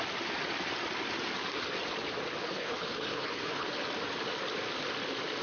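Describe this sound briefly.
Creek water rushing steadily through a beaver dam of sticks and mud.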